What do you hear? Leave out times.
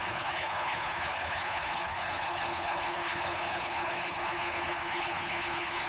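Airbus A330 turbofan engines running at taxi power: a loud, steady jet rush with a constant high-pitched whine and a lower hum, holding level throughout.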